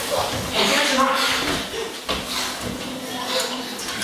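Voices making sounds without clear words, with a few short thumps from two actors grappling on a stage floor.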